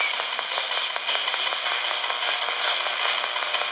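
RadioShack portable radio used as a ghost box, sweeping up through the AM band: steady loud static hiss broken by a rapid run of clicks as the tuning steps from station to station.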